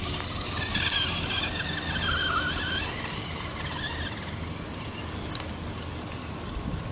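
Radio-controlled scale off-road truck's electric motor and gears whining, rising and falling in pitch with the throttle during the first three seconds, then fading. A steady low hum runs underneath.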